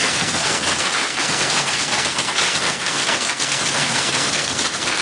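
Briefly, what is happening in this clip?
Hail and heavy rain pelting a vehicle's roof and windshield, heard from inside the cab as a dense, unbroken clatter of sharp impacts over a loud hiss.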